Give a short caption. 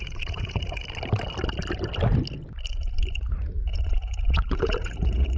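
Sea water sloshing and gurgling around an action camera as it moves underwater and breaks the surface, over a steady low rumble of water against the camera.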